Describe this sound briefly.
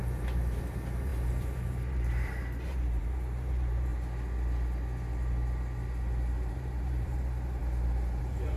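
Steady low hum of a 1980s central air conditioner running on R-22, heard at its supply vent: the compressor hum and air through the register, with faint steady higher tones above it.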